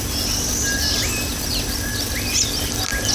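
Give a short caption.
Birds chirping around a pond.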